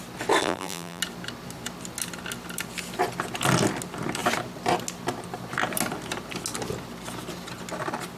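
Plastic parts of an HG Zowart Gunpla model kit clicking and rubbing together in the hands as the legs are pressed onto the body: scattered light clicks with a few short scraping rustles.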